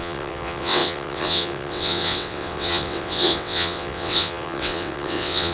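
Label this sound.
spatula stirring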